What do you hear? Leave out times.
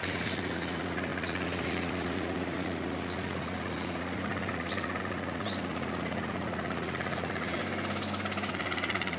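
Low steady drone from the passing cruise ship Westerdam, with a few short high chirps.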